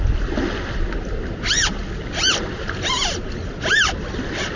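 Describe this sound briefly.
A dozen or so short sliding rasps, one after another, as the sections of a telescopic rescue reach pole are pulled out and clipped.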